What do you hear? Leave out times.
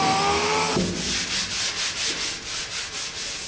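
A dual-action (DA) sander running with a steady whine on the primed sheet-metal side of a Model A pickup bed, smoothing down hammered-out dents around the wheel well.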